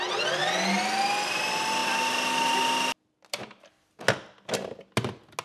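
Ninja Creami ice cream maker spinning its blade into a frozen pint of protein ice cream base on the light ice cream program: an extremely noisy motor whine that rises in pitch as it spins up, levels off, then cuts off suddenly a little over two and a half seconds in. After it come a series of sharp plastic clicks and knocks as the pint bowl is unlocked and handled.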